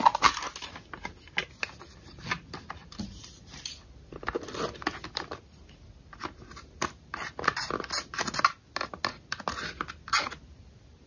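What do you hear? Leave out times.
Hard plastic makeup compacts being handled and clicked open.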